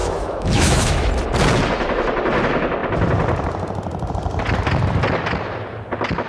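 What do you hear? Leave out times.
Sustained automatic machine-gun fire.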